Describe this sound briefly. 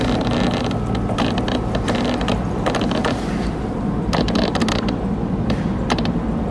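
Aquarium pump running with a steady low hum, overlaid by irregular clicking and crackling.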